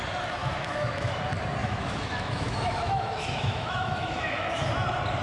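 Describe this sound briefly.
Indoor youth basketball game echoing in a large gym: the ball bounces as it is dribbled, and players and spectators talk and call out.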